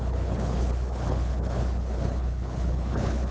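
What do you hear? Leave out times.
Passenger boat under way: a steady low engine drone under the rushing, hissing water of the wake, with wind buffeting the microphone.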